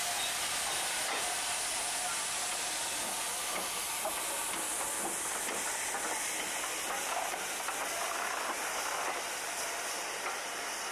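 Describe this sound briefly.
A Class 37 diesel locomotive running quietly.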